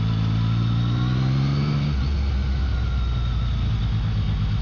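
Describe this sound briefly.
Yamaha XSR900's inline three-cylinder engine running at low revs, heard close up.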